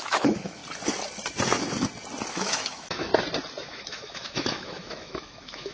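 Hand hoe chopping into wet mud and flinging it aside: repeated wet strikes with sloshing and splashing of muddy water.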